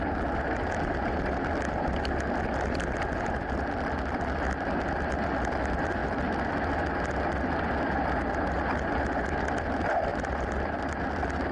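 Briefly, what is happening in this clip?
Mountain bikes rolling along a gravel path, heard from a camera on a moving bike: a steady rush of wind and tyre noise with a constant fine crackle of gravel.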